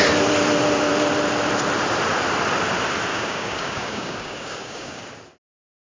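Sea waves washing, a steady rushing that fades out gradually and cuts off shortly before the end.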